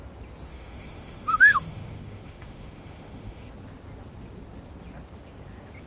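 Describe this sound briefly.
Bulbul nestling begging.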